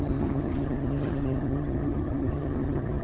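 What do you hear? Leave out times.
A motor vehicle's engine and road rumble run steadily while riding through city streets, the engine hum rising and falling a little.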